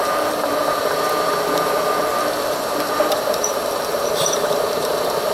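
Steady underwater background noise during a night dive: a low hiss with a faint hum and scattered faint clicks.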